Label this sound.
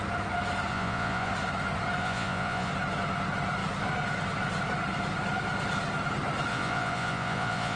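motorcycle engine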